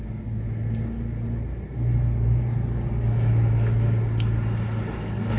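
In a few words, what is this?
rumble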